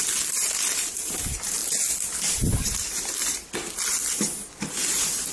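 Clear plastic wrapping crinkling and rustling as it is pulled off a new printer, with a few soft knocks as the printer and wrap are handled.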